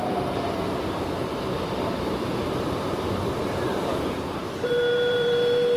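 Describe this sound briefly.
Frota F metro train running and slowing into a station, with steady rumbling and several falling whines as it brakes.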